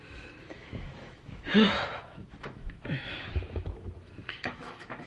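A woman breathing out audibly, with one strong sigh-like breath carrying a little voice about two seconds in and softer breaths around it, and a few light clicks near the end.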